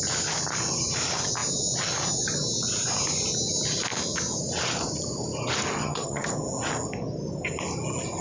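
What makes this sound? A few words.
insects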